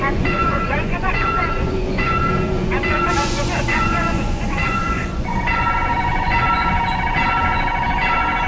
Hankuk Univ. of Foreign Studies Station - 외대앞 crossing alarm
One of the few level crossings in Seoul...there have always been crossing guides there on my (few) visits...
Imun, Seoul, South Korea, February 2019